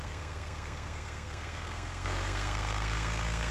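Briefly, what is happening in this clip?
Cessna 150's four-cylinder Continental O-200 engine and propeller running at run-up power during a magneto check, heard from inside the cabin.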